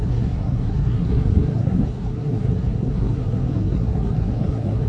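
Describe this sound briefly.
Fishing boat's engine running steadily, a low hum.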